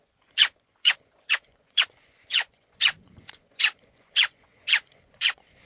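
A person smooching: short kissing sounds made with the lips, repeated about twice a second, about a dozen in all. They are a voice cue urging a trotting horse to move up into the lope.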